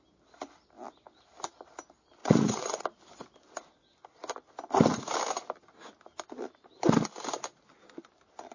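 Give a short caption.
Hitachi two-stroke chainsaw being pull-started again and again.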